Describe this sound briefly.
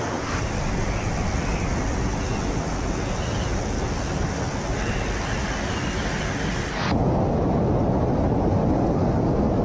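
Steady rushing wind noise of air streaming past the camera in flight, changing abruptly in tone several times.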